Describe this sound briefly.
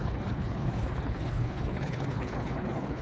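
Automatic car wash heard from inside the car's cabin.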